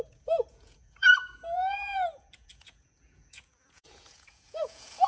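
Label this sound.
animal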